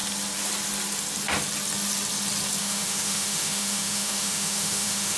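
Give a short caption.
Mixed vegetables and shrimps sizzling steadily in a frying pan, over a constant low hum. A few short knocks break in.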